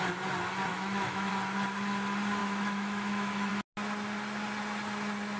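Countertop blender motor running steadily, blending a liquid cake batter of eggs, margarine and coconut milk. It cuts out for an instant about three and a half seconds in. Near the end it is switched off and its pitch falls as the motor winds down.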